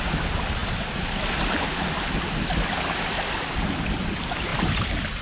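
Wind buffeting the microphone in a steady low rumble, over small waves lapping at the shore.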